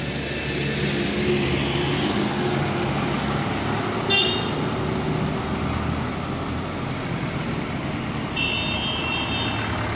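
Road traffic passing on a winding hill road: car, scooter and truck engines running with tyre noise. A vehicle horn gives one short, loud honk about three and a half seconds in and a longer honk lasting over a second near nine seconds.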